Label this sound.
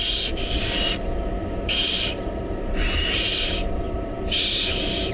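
barn owl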